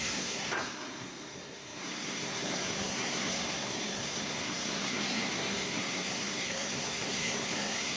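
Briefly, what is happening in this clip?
Loud steady machinery noise of an automated lumber saw and roller-conveyor line.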